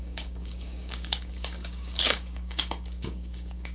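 Folded paper rustling and crinkling as hands work and crease the thick layers of a paper airplane, in scattered short crackles with one longer rustle about halfway through.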